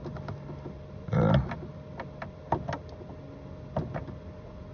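Several faint clicks from the Ford Crown Victoria instrument cluster's push button as it is pressed to step through the self-test display readings, with one short, louder noise about one and a half seconds in.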